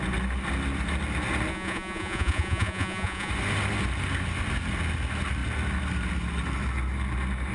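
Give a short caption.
Street stock race car's engine recorded from inside the car at racing speed.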